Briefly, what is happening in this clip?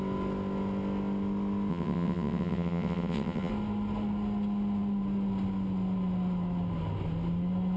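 Toyota MR2 race car's four-cylinder engine at full throttle, heard loud from inside the cabin.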